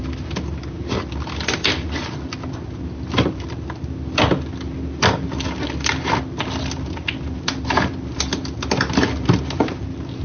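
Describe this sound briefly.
Hands kneading, folding and stretching soft butter slime: faint, irregular sticky clicks and pops as it is pressed and pulled.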